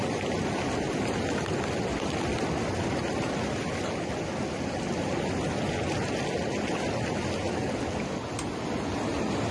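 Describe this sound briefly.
River rapids rushing over rocks: a steady, unbroken rush of whitewater.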